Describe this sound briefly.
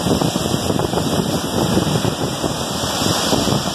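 Wind buffeting the microphone in an uneven, rumbling rush, with the steady wash of surf behind it.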